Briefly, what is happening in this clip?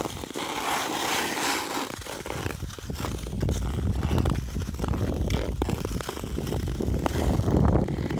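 Skate wheels rolling on an asphalt road: a continuous rough rumble with frequent clicks and knocks from cracks and grit.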